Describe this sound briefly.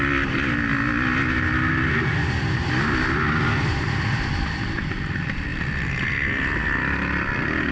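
A 250 four-stroke motocross bike's engine at race pace, heard from on board, its pitch climbing and dropping over and over with throttle and gear changes.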